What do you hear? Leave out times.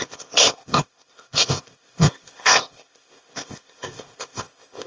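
Brief, irregular scratchy rustles from a cell phone being carried by someone walking across a lawn. The sound cuts in and out over a video-call connection, leaving silent gaps between the bursts.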